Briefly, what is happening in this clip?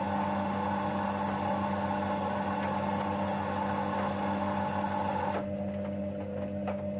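Hoover Dynamic Next front-loading washing machine mid-wash, its motor turning the drum of wet laundry with a steady hum.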